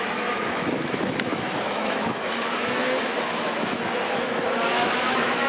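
Race car engines running on the circuit, heard at a distance as a steady drone of several overlapping engine notes that slowly rise and fall.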